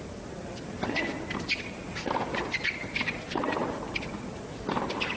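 Tennis ball struck by rackets and bouncing on a hard court: a series of sharp knocks, the strongest spaced about a second and a quarter apart.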